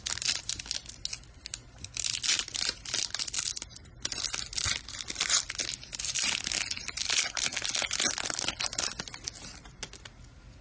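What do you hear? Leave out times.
Plastic trading-card wrapping being torn open and crinkled by hand, in irregular bursts of crackling that come and go.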